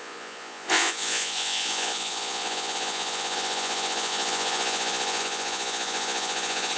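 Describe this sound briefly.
Hand-held electric starter spinning the tiny single-cylinder gasoline engine (3/8" bore, 1/2" stroke) of a model locomotive, cranking in repeated surges.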